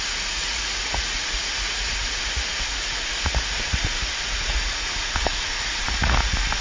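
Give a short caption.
Water rushing and splashing down a small waterfall cascade over granite rocks, a steady hiss.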